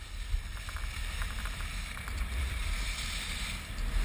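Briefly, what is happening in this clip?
Wind buffeting the camera microphone while skiing fast downhill.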